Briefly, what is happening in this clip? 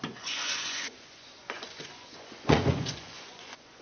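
Teeth being brushed with a toothbrush.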